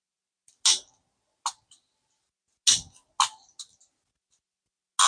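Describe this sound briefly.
A freshly reassembled ABU Garcia Ambassadeur 5001CA baitcasting reel being worked by hand: several sharp mechanical clicks from its controls.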